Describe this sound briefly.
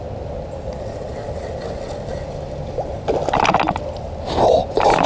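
Spinning reel cranked to bring in line, a faint steady whir.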